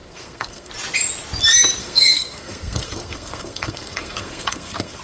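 A spoon stirring wet gram-flour batter in a ceramic bowl: quick, irregular clicks and wet patter as the spoon works through the batter, with a few short high squeaks about one to two seconds in.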